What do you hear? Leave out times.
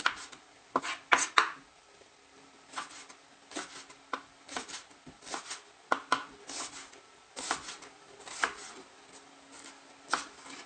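Chef's knife chopping a red onion on a bamboo cutting board: irregular sharp knife strikes on the board, some single and some in quick runs of two or three, with short pauses between.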